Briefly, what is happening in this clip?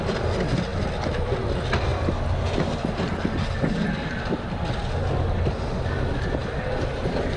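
Metal hand cart loaded with five-gallon water jugs rolling over a tiled floor: a steady rumble with many small rattling clicks from the wheels and frame.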